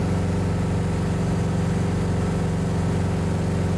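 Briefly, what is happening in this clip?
Grob G-109B motorglider's engine and propeller droning steadily in cruise, heard inside the cockpit.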